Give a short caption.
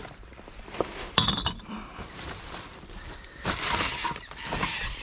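Plastic rubbish bags and loose trash rustling and crackling as they are rummaged through by hand in a dumpster, with irregular clattering and occasional clinks.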